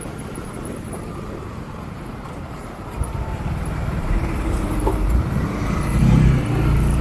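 Road and wind noise from a moving motorcycle ride in traffic. About three seconds in, a vehicle engine grows steadily louder and stays loud to the end.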